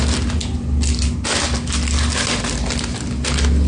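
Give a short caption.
Crinkling and rustling of a clear plastic bag and the thin printed wing sheets of a toy ornithopter as it is handled and assembled, with small irregular clicks from its bamboo sticks and plastic fittings. A steady low hum runs underneath.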